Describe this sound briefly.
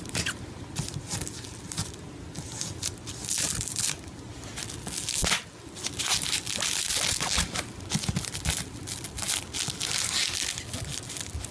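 Adhesive tape being pulled off the roll in long rasping stretches and wrapped around a travel bag.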